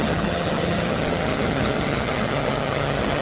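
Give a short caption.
BMW F800GS's parallel-twin engine running at a steady road pace.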